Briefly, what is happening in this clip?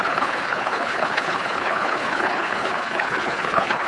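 Steady rain falling, with the small ticks of single drops hitting surfaces; no thunder.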